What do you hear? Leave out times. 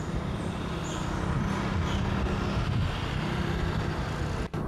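Steady road traffic noise.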